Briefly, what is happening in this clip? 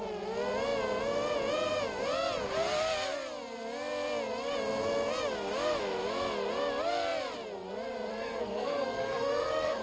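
Racing quadcopter's electric motors and propellers whining, the pitch rising and falling rapidly as the throttle changes through the turns.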